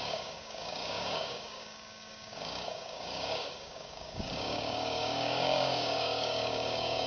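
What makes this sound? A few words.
ATV engine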